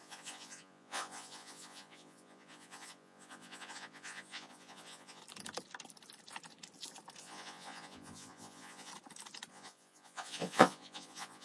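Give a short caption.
Close-miked eating: chewing and slurping chewy Chinese glass noodles from mala xiangguo, with many small wet mouth clicks.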